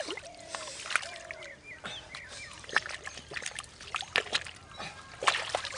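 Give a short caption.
Hands groping in shallow muddy water, with frequent small splashes, slaps and squelches as they dig through mud for fish.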